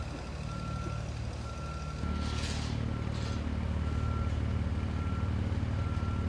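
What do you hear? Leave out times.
Heavy work vehicle's engine running steadily.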